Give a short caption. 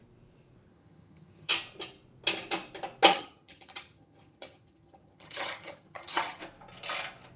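Socket ratchet clicking in short runs.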